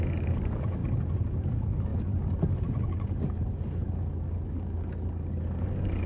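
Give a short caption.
Busy city street ambience: car traffic and the scattered voices of passers-by over a steady low rumble.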